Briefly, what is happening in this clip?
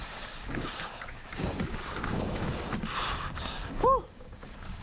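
An enduro mountain bike (YT Capra 29) descending a dirt forest trail at speed: tyres rumbling over the ground, wind buffeting the camera microphone, and frequent knocks and rattles from the bike over bumps and roots.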